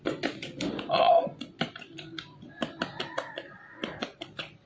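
Quick, irregular soft taps and clicks of fingertips patting BB cream onto the cheek, with a short vocal sound about a second in.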